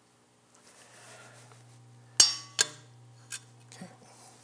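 Metal clanks and clinks from a sheet metal brake and the sheet metal part being worked in it: one sharp clank about halfway through, a second just after, then a few lighter knocks.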